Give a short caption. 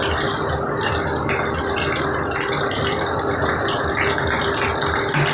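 Breaded eggplant sticks frying in hot oil in a frying pan.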